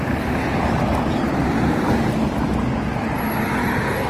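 Road traffic noise: cars driving past on a multi-lane road, a steady rush with no single sharp event.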